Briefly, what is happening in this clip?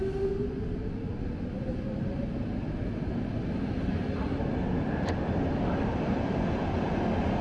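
Stockholm metro train accelerating.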